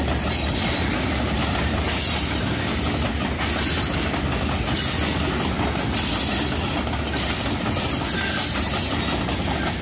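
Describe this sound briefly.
Freight train of loaded rock hopper cars rolling past at close range: a steady rumble of steel wheels on rail, with irregular clicks and clacks as the wheels cross rail joints.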